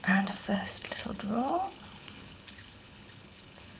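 A woman's voice, a brief soft murmur or a few untranscribed words with a rising pitch, in the first two seconds. After that it is quiet apart from a few faint light clicks as tarot cards are handled.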